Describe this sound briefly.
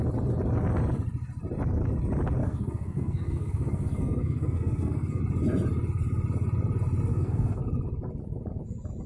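A road vehicle's engine runs steadily on the move, a constant low drone mixed with road and wind noise.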